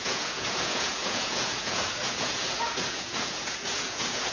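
Irregular slaps and scuffs of bare feet and bodies on a judo mat during practice, several a second, over a steady hiss.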